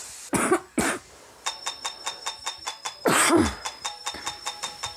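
Two short bursts of noise, then a fast, even ticking beat of about five ticks a second over a steady high tone. About three seconds in, a loud cough-like human voice sound falls in pitch over it.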